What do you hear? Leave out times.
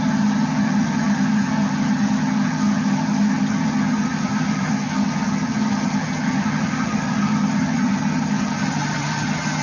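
Fiber cement board making machine running: a steady mechanical hum of two low tones from its drives and rollers.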